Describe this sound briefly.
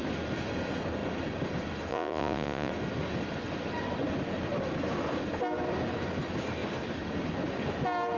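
Freight train rolling past: the steady rumble and clatter of railroad tank cars' wheels on the rails.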